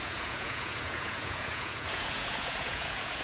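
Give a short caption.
Water running steadily over a small drop in a concrete channel, a continuous even rush and splash.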